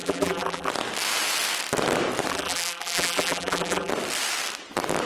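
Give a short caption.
Three Rubro Secret Salute 54-shot salute cakes, chained by quick fuse, firing a rapid, unbroken barrage of shots and loud bangs that overlap one another.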